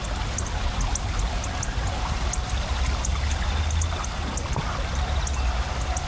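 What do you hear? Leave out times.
Steady rush of river rapids with autumn insects chirping in quick high ticks.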